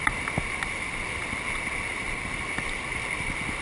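Steady rush of flowing river water with a faint steady high tone under it, and one sharp click shortly after the start.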